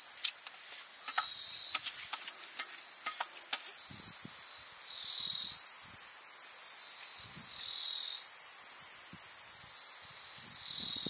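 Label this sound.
insects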